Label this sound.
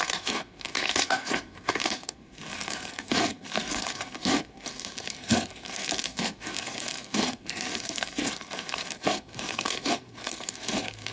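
slime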